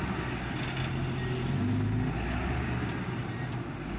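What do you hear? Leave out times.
Wheel loader's diesel engine working under load, its pitch rising and falling as it pushes soil and lifts a full bucket, with a few sharp clanks.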